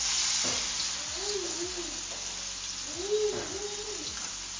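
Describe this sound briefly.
Marinated fish pieces frying in hot oil in a pan: a soft sizzle that swells and eases several times.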